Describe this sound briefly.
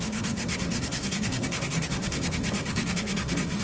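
Wax crayon rubbing on paper in quick, steady back-and-forth colouring strokes.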